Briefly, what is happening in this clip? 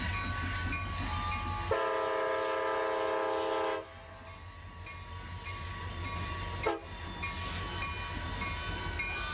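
Nathan K5LA air horn on a CSX SD70MAC diesel locomotive sounds three blasts.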